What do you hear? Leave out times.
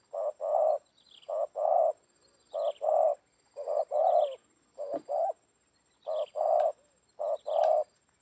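Spotted dove cooing over and over in quick pairs of low notes, one pair after another.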